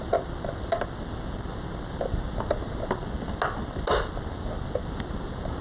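A handful of small, sharp plastic clicks, the loudest about four seconds in: fingernails flicking up the tiny latch levers on the connectors inside a DJI Phantom 4 Pro remote controller.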